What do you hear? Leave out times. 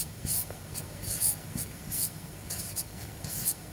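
Marker pen writing on a whiteboard: faint, irregular short strokes of the felt tip scratching across the board, over a steady low room hum.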